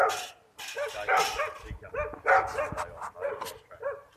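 Dogs barking in a quick string of short, repeated barks, about two to three a second.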